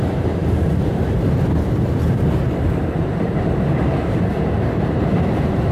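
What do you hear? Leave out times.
New York City subway N train running at speed, heard from inside the car: a steady, loud rumble of wheels on rails.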